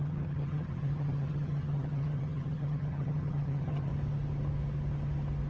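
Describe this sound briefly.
Engine and tyre noise of a car cruising at steady speed, heard from inside the cabin: a constant low hum over an even road rush.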